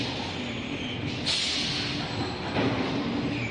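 Servo-motor electric screw press running as its ram comes down toward the mould: a steady mechanical hum with a burst of hissing at the start and another just under one and a half seconds in, and a knock about two and a half seconds in.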